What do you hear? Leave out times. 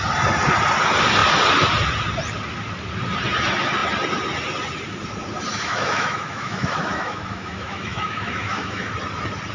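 Small waves washing onto a sandy beach.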